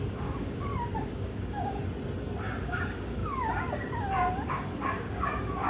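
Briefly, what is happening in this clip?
Five-week-old puppies whining and yipping.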